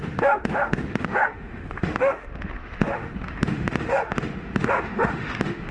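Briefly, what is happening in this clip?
New Year fireworks going off with many sharp bangs and crackles throughout, while a dog barks over and over.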